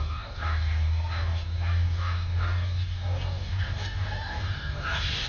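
Chickens clucking in short repeated calls, with a rooster crowing in a long held call in the second half, over a steady low hum.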